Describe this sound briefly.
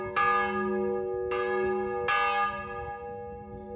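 The 1939 Pasqualini-cast church bells ringing close up in the belfry.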